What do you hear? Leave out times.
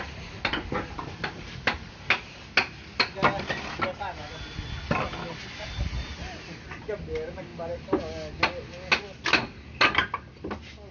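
Hammer strikes and wooden knocks as workers strip timber formwork from a poured concrete wall: many sharp, irregular blows.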